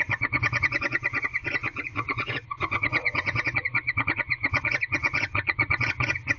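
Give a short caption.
An animal call trilling in rapid, even pulses.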